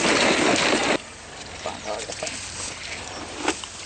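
Rinse water pouring and splashing from a bucket into the plastic tank of a Stihl motorised mist blower, cutting off abruptly about a second in. After that it is quiet apart from faint handling sounds and a sharp click near the end.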